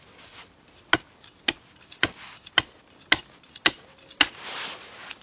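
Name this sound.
axe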